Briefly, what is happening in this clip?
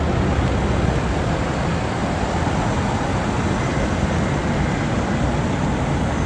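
A column of cars driving past on a city street, a steady run of engines and tyre noise.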